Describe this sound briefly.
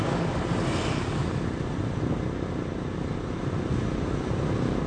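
Steady road and engine noise heard inside a car's cabin while it drives at highway speed.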